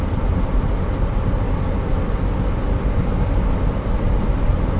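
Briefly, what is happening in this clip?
1965 Chevrolet Corvair on the move: its rear-mounted air-cooled flat-six engine running together with road and tyre noise as a steady, low rumble that holds even throughout.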